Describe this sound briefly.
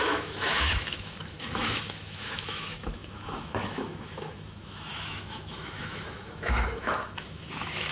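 Bubble wrap around a packaged electric mosquito racket crinkling and rustling as it is handled and slid out of a cardboard box, with cardboard scraping.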